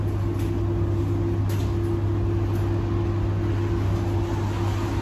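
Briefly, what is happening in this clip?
Commercial tumble dryer running with a load of bed linen tumbling in the drum.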